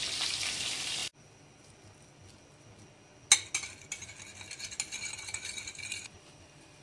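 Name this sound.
cooking pot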